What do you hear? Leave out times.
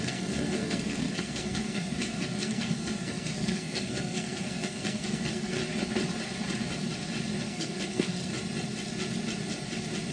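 Stuart Twin Victoria twin-cylinder model steam engine running on live steam: a steady rapid beat from the engine with a continuous hiss of steam.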